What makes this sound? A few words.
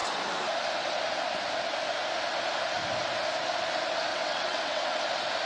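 crowd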